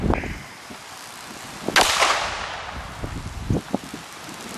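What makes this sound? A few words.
gunshot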